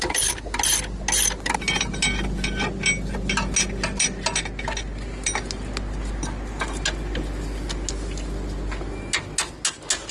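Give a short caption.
Ratchet wrench clicking in quick runs and steel spanners clinking with a brief ring against metal while a suspension link nut is worked loose, over a steady low rumble.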